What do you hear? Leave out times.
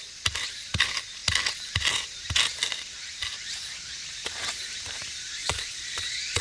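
Wooden stick jabbed repeatedly into dry, gravelly soil, scraping out a shallow pit.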